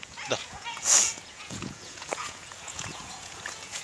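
Dog on a leash making short vocal sounds, with a loud hissing noise about a second in.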